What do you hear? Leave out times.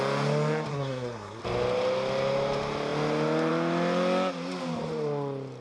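A 2000 Honda Civic Si with a swapped-in B20B four-cylinder and an HKS Hi-Power exhaust accelerating past.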